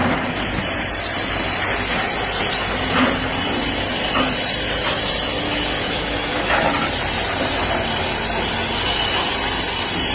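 Heavy diesel machinery running steadily, a constant rumble mixed with hiss, with a few faint knocks.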